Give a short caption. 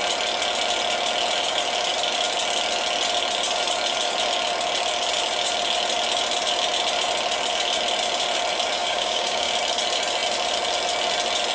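Class 67 diesel locomotive, with its EMD two-stroke V12, idling steadily while standing at the platform, with a constant whine over the engine's running.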